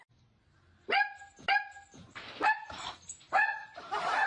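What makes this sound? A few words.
puppy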